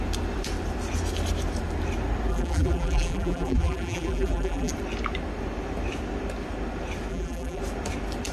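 Silicone pastry brush stroking egg wash over a sheet of puff pastry: faint soft rubbing with scattered light ticks, and two soft knocks about two and a half and three and a half seconds in.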